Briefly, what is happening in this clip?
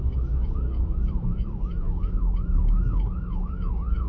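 Steady low road and engine rumble heard from inside a moving car.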